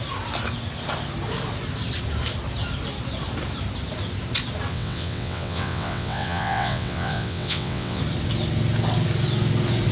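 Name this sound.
chicken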